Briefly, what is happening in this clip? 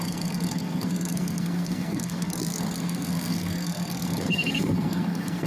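Boat engine idling as a low steady hum that fades out late on, under the clicking of fishing reels being wound.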